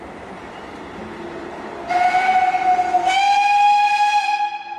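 A steam locomotive's whistle blows loudly about two seconds in over the steady rolling of passenger coaches. The whistle starts with a hiss, steps up slightly in pitch about a second later, holds, and fades out near the end.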